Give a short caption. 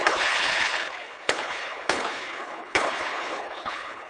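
Aerial fireworks shells bursting overhead: about seven sharp, irregularly spaced bangs, each trailing off into a crackling, hissing wash.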